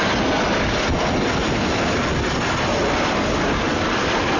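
Engines of a twin-engine Airbus A330 jet airliner, a loud steady rush of noise as it flies low over the runway with gear down.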